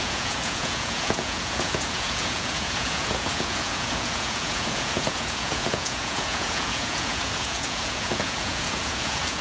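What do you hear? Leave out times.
Steady rain falling, with many separate drops striking close by and water dripping off an awning edge.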